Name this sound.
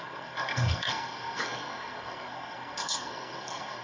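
click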